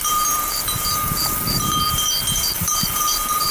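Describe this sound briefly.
Insects singing in summer grass: a high steady trill that breaks off and starts again.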